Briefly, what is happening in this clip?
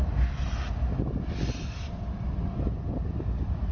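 Wind buffeting the microphone of a camera carried on a moving bicycle: a heavy, steady low rumble.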